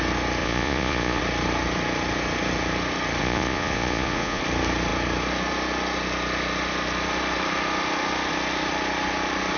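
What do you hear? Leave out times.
Stick-welding arc crackling steadily as a bead is run with a rod electrode along a steel purlin joint, over a steady engine hum underneath.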